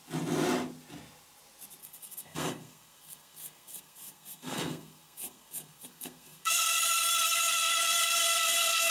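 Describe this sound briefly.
Laminated wooden blocks and bar clamps handled on a bench: scattered knocks and rubs of wood on wood.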